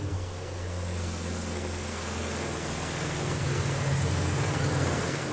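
Spin dryer of a Voltas Beko 8.5 kg semi-automatic twin-tub washing machine spinning with a steady motor hum, with a rushing hiss of tap water running into the spin tub during a rinse. The sound drops off at the very end as the lid is opened, which stops the spinner.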